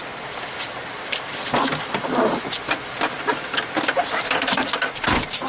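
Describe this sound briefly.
Scattered small knocks and rustles over a faint steady background.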